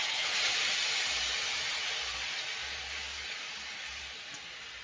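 Hot mustard oil sizzling as turmeric-and-salt water is poured into the pan, a loud hiss that dies down steadily as the water takes the heat out of the oil.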